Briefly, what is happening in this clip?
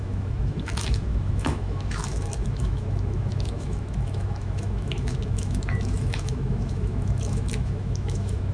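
Wet hands folding and pressing soft, sticky bread dough in a bowl: faint squelches and irregular sharp clicks as the dough pulls off the fingers.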